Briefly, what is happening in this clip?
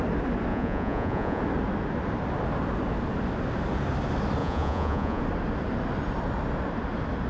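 Steady road traffic noise from cars driving along a multi-lane road, a continuous rumble with a few vehicles swelling louder as they pass.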